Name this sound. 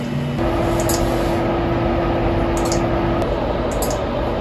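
relay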